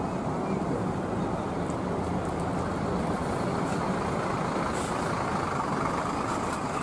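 Sinar Jaya intercity coach's diesel engine running as the bus drives slowly past at close range, a loud steady rumble, with a brief hiss about five seconds in.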